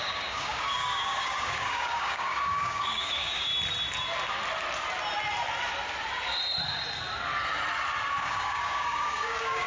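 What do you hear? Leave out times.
Volleyball being played in a large gym hall: players and spectators calling out over one another, with the ball being hit and bouncing, and short high squeaks now and then.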